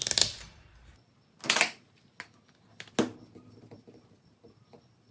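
Hands fitting a wooden soldering-iron handle onto the iron's metal body and turning a screwdriver in its screw: two short scraping rustles, the louder about one and a half seconds in, then a sharp click and a few light ticks.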